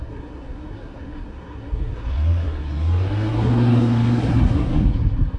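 Honda Passport's V6 engine revving hard for about three seconds, starting about one and a half seconds in and dropping off near the end, as the SUV, stuck in a deep rut, tries to drive out. Wind buffets the microphone before the revving.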